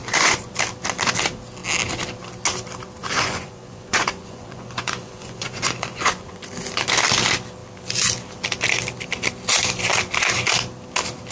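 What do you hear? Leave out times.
Packaging being handled, crinkled and torn open by hand.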